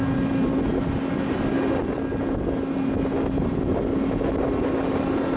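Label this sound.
ship machinery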